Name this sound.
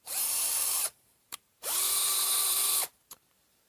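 cordless drill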